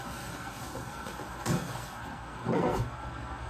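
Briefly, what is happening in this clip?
Kitchen clatter: a few light clicks.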